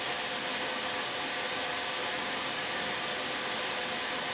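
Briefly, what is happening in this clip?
Steady background hiss with a few faint, even hum tones: constant room noise with no distinct events.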